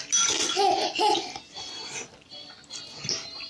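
Laughter in a couple of short bursts about half a second in, then quieter.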